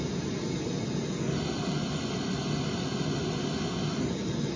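Steady hiss of test noise played through Blue Sky Sat 6.5 studio monitors for a spectrum-analyzer check of the newly replaced tweeter. Its treble changes about one and a half seconds in and changes back after about four seconds, as playback is swapped between the two speakers.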